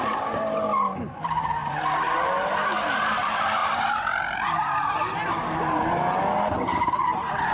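A car drifting in circles: its tires squeal continuously against the pavement over the engine held at high revs.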